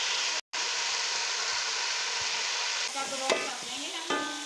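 Sliced onions sizzling loudly in hot oil in an aluminium pot, with a momentary break just under a second in. About three seconds in the sizzle eases, and a wooden spoon stirring the onions knocks twice against the pot, which rings briefly.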